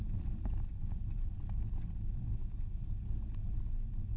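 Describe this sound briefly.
Renault Clio driving along a rough dirt and gravel road: a steady, loud low rumble of engine, tyres and suspension.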